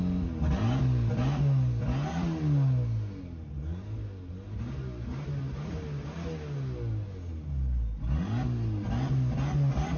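Turbocharged mini truck engine idling briefly, then revved over and over, its pitch rising and falling with each blip of the throttle.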